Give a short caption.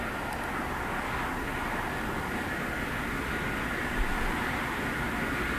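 Jet engines of a Boeing 747, the Shuttle Carrier Aircraft, running at low power as it taxis, heard from a distance as a steady rushing noise with a faint high whine.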